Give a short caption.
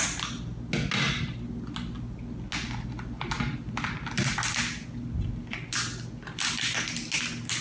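Kitchen scissors snipping through the hard shell of a cooked lobster tail: an irregular run of sharp cracks and snips, several in quick clusters.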